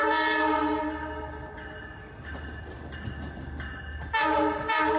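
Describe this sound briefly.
Long Island Rail Road push-pull train led by a C3 bi-level cab car, sounding its horn in about eight loud blasts as it approaches and passes.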